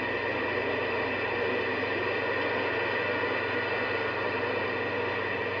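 Radio receiver's speaker giving steady static hiss with a low hum underneath, the open-channel noise heard between transmissions.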